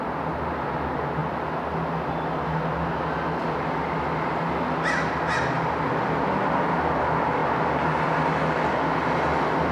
Soundscapes > Urban
A garbage truck arrives to collect the refuse from a large dumpster and then leaves.
garbage, ambience, field-recording, noise, city, traffic, dumpster, urban